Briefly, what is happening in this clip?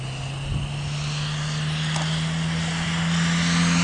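A 2006 Yamaha R1's inline-four engine, running at steady speed as the sportbike passes.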